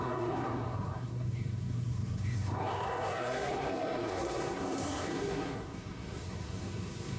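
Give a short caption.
CSX diesel freight locomotive passing close by.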